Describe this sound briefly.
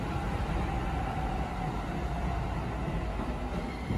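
Shin-Keisei Line electric train pulling into the station and slowing, with the rumble of its wheels on the rails. Its motor whine falls steadily in pitch as it brakes.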